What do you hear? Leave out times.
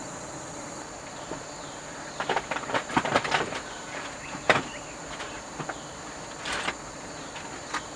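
Steady high insect drone, with scattered wooden knocks and clatters as bamboo-framed trays are handled and slid onto a bamboo drying rack.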